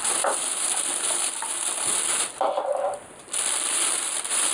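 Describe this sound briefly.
Unpacking a cardboard box by hand: cardboard flaps, foam packing and a plastic bag around a speaker rustling and crinkling, with several louder knocks and scrapes.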